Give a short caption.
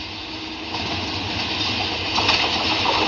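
Express passenger train passing at speed close by.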